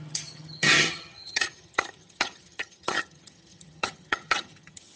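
Raisins frying in ghee in a metal pan, stirred with a spoon. There is a loud sizzling scrape about a second in, then a string of separate clinks and scrapes of the spoon against the pan.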